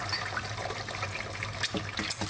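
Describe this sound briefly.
Duck egg frying in a pan of hot oil: a steady sizzle with frequent small crackles and pops.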